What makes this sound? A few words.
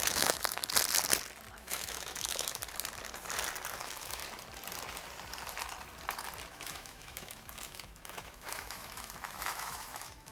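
plastic bag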